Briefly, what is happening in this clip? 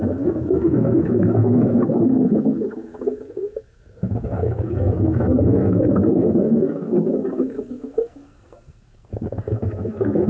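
A snorkeler breathing through a snorkel, heard muffled underwater.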